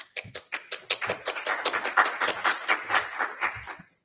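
Small audience applauding, the individual claps distinct.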